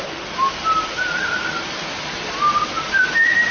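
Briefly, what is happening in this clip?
A man whistling a wandering tune to himself, one clear note at a time, sliding up and down.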